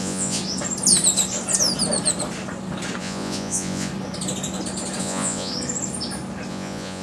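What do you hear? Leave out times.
Several birds calling.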